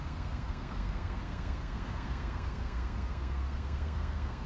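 Steady city road traffic: cars and buses running past on the road beside the pavement, a constant low rumble with an even hiss of tyres.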